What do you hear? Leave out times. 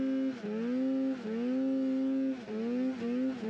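Mountain snowmobile's two-stroke engine revving up and down again and again as the throttle is worked through the snow.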